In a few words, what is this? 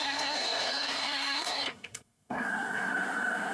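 espresso machine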